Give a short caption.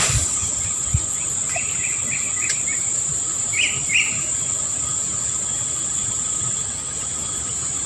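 Steady high-pitched drone of insects.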